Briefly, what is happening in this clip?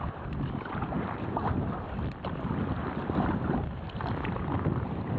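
Strong wind buffeting the microphone in uneven gusts, over waves splashing and sloshing against a sea kayak in rough water.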